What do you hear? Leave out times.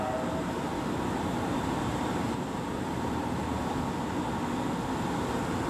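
Keihan 9000-series electric train pulling slowly into the station platform, a steady rumble of motors and wheels on the rails.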